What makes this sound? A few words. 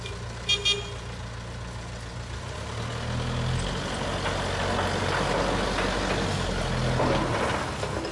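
backhoe loader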